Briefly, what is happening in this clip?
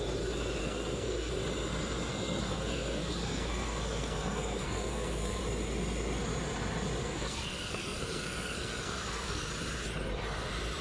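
Abrasive grit-blast nozzle running continuously, a steady loud hiss as it strips rust and paint from a steel truck frame, over a low steady rumble.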